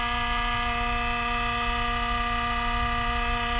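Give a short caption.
MSI MS-16Q2 laptop's CPU fan running with a steady buzzing tone, its blade scraping the metal. The owner puts this down to a tilted blade, from a cracked bearing or an uneven motor.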